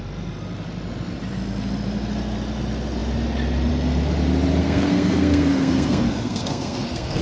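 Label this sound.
garbage truck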